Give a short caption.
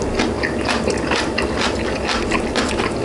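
Close-miked eating.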